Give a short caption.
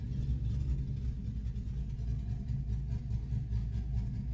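LS1 V8 with an SNS Stage 3 big camshaft idling at about 1000 rpm, heard from inside the car: a steady low rumble with an uneven, pulsing beat.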